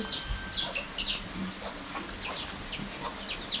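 Chickens calling with short, high, falling chirps, several in quick succession.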